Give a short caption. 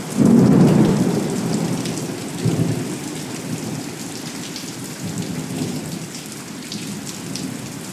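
Thunderstorm: steady rain hissing throughout, with rumbles of thunder.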